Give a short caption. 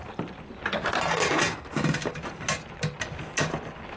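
Water poured into a metal kettle and clinks and clicks as the kettle is set on a portable two-burner gas stove.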